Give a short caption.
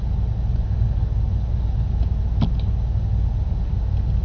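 Steady low background rumble.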